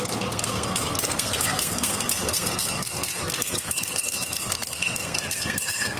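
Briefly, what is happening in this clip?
Audio-tactile pedestrian crossing signal ticking rapidly, a fast, even run of clicks, over city street noise.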